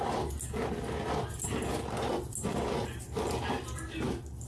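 Hairbrush dragged repeatedly through knotted natural hair to detangle it, in even strokes about two a second.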